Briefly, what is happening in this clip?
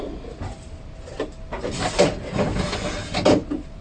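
Handling noise from a plastic Fisher-Price Little People house and other toys being moved on a tile tabletop: scattered short knocks and clicks with some rustling.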